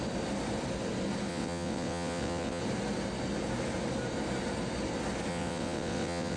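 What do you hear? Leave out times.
Steady hiss of a sandblasting gun in a blast cabinet, abrasive stream etching through the stencil on a masked mug, with a steady hum underneath.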